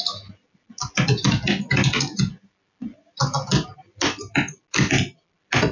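Typing on a computer keyboard: bursts of rapid keystrokes with short pauses between, the keys erasing a typed command.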